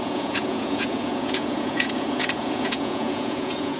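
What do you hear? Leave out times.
Fried eggs and burgers sizzling steadily on a camp stove griddle and pan, with a run of short crisp clicks and rattles from a salt-and-pepper bottle being worked over the eggs.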